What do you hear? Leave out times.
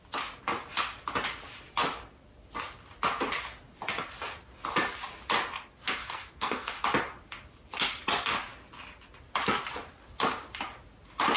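Stiletto high heels clicking on a tile floor.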